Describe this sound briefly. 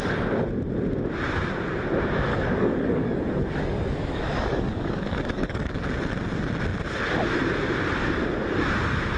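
Steady wind rushing across a skydiver's camera microphone during the descent under the parachute, a loud, continuous buffeting with no break.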